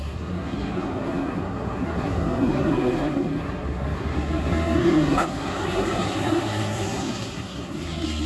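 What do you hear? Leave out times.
Heavy trucks passing in traffic, engines running, and sounding their horns.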